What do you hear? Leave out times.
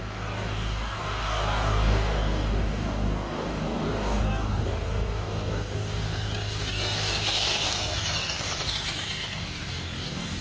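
Small electric RC monster truck driving over gravel, its motor whining. A steady low rumble of wind on the microphone runs underneath.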